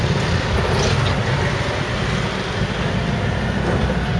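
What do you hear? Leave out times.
Steady engine and road noise of a songthaew pickup truck on the move, heard from its open rear passenger bed.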